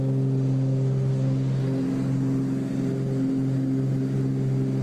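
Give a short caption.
Twin piston engines and propellers of a Cessna 402 running steadily at full takeoff power, heard inside the cabin: a loud, even drone through the takeoff roll and climb-out.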